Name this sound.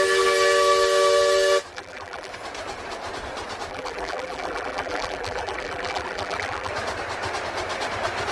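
steam train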